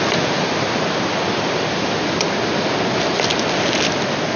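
Chef's knife cutting a red onion on a wooden cutting board: a few separate, sharp taps of the blade against the board, the last ones in a quick little cluster, over a steady background hiss of surf.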